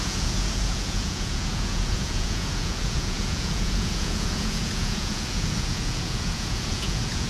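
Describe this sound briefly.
Steady rushing noise with a heavy, unsteady low rumble, from wind on the microphone and a distant approaching diesel-electric locomotive; no clear engine note, horn or wheel clatter stands out.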